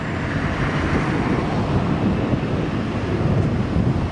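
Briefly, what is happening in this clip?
Road traffic at a city intersection: cars and a bus passing, their engine and tyre noise swelling and fading several times.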